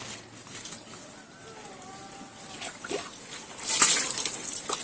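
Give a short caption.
Water splashing as it is scooped and poured by hand.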